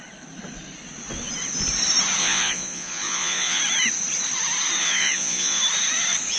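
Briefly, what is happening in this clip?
Birds chirping: many short, falling calls repeated over and over, over a steady high-pitched buzz.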